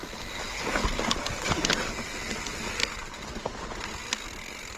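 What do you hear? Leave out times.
YT Capra mountain bike rolling down a rocky dirt single track. The tyres crunch over gravel and rocks, and frequent sharp knocks and rattles come from the bike.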